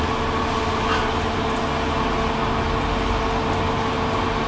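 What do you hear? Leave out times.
Steady hum of an underground metro station, with ventilation or machinery holding a few constant tones over an even hiss and no train moving.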